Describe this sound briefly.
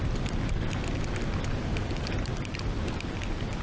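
Wind buffeting the microphone in a snowstorm: an uneven rushing rumble with many scattered small ticks and crackles through it.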